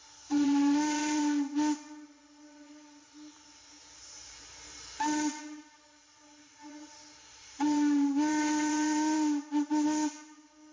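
Steam whistle of Norfolk and Western 4-8-0 No. 475, played: it hangs on softly, swelling into a loud blast about half a second in, a short toot near the middle, and a long blast near the end broken off into two quick toots, with steam hissing through it.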